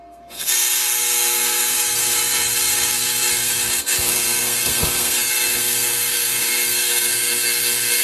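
AC TIG welding arc on aluminium with 4043 filler, struck about half a second in, then a loud, steady buzz at the machine's 120 Hz AC frequency, with one brief dip about three and a half seconds in.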